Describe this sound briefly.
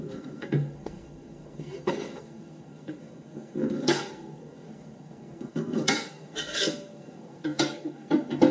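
Metal parts being handled and fitted by hand as a geared motor is mounted on a stainless-steel filter lid: scattered, irregular clicks, knocks and clinks.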